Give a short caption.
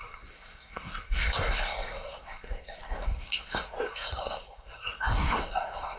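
Hands working on a laptop's plastic bottom case with a small screwdriver: scattered light clicks and scrapes, with three louder bursts of handling noise.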